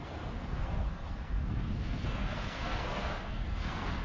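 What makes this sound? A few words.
waves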